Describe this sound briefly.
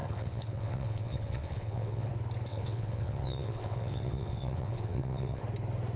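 Small Yamaha underbone motorcycle engine running steadily as the bike is ridden over loose river stones, with scattered clicks and crunches of the stones under the tyres.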